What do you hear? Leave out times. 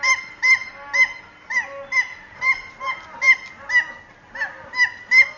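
Hawaiian goose (nene) calling close up.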